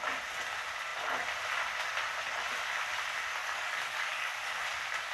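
Onions, carrots and green beans sizzling steadily in hot ghee in a pressure cooker, with a few faint clicks near the start as beans drop in.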